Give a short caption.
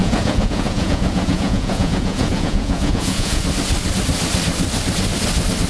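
A BR Standard Class 5 4-6-0 steam locomotive, 73096, and its train running at speed, heard from an open carriage window as a loud, continuous rush of exhaust and rail noise with heavy wind buffeting on the microphone.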